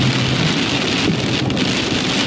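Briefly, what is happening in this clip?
Heavy rain pattering on a car's roof and windscreen, heard from inside the moving car.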